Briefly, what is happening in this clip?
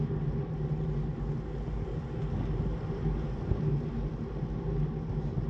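Steady wind rushing over a bike-mounted camera's microphone, with road and tyre rumble, from a road bike riding at about 40 km/h. A steady low hum runs underneath.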